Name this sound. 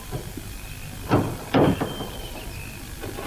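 dog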